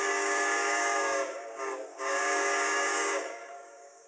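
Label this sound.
steam whistle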